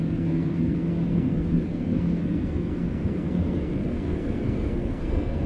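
Cabin noise of a Boeing 787-8 taxiing, heard from inside the cabin: a steady low rumble with a low engine hum that fades about halfway through.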